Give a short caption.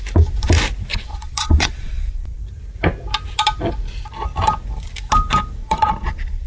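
Metal parts and hand tools clinking and knocking at irregular intervals, some knocks ringing briefly.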